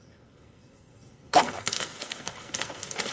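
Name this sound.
bow shot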